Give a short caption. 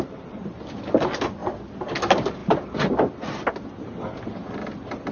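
Irregular knocks, thumps and clatters of wood and fittings: searchers moving about and banging around aboard a small wooden fishing boat.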